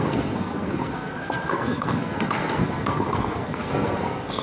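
Scattered sharp knocks of tennis balls being hit and bouncing on a hard court, with light footsteps of a player moving on the court.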